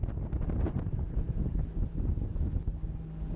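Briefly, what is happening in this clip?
Mercury two-stroke outboard running under way, the boat planing, with wind buffeting the microphone and water rushing along the hull.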